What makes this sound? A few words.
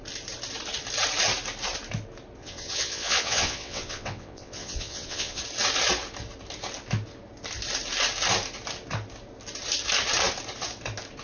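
card pack wrapper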